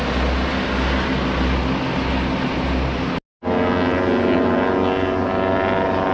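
Propeller airplanes of the AeroShell aerobatic team, North American T-6 Texans with radial engines, droning as the formation flies past. For the first half the drone is mixed into a low rumbling noise. After a brief dropout near the middle, the many-toned engine drone stands out clearly, its pitch sinking slightly as the airplanes fly away.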